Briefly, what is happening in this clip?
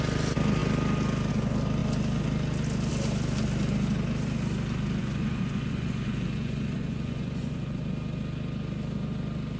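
Billy Goat hydraulic walk-behind brush hog running steadily under load as it cuts through tall grass and brush.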